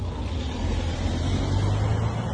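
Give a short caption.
A motor vehicle passes close by.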